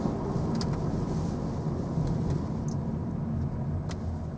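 Car engine and road noise heard from inside the cabin while driving: a steady low rumble with a few faint clicks, growing a little quieter near the end.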